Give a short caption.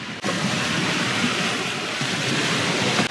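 Steady rushing noise of wind and water with no clear tone.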